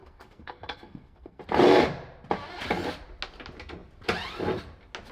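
Several short bursts of tool and wood noise as wooden van cabinetry and its screws are taken apart, the loudest about one and a half seconds in, with a squeal that wavers in pitch a little before the end.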